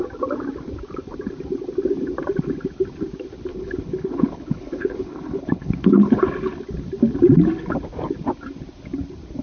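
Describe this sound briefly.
A few sharp clicks.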